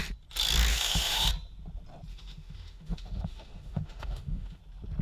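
Cordless power driver with a socket, run in two short bursts in the first second and a half to tighten the bolts on scaffold-tube clamps. It is followed by scattered light clicks and knocks of metal tubes and fittings being handled.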